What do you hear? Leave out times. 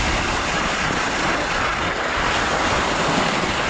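Skis hissing and scraping over groomed snow during a downhill run, with wind rushing over the microphone.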